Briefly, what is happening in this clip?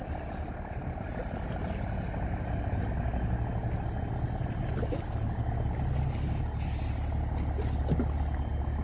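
Diesel engine of a wooden fishing trawler under way, a steady deep drone.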